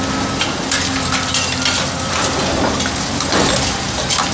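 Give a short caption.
High-reach demolition excavator running with a steady engine hum while its attachment breaks into a brick wall; bricks and debris clatter down in scattered cracks and knocks.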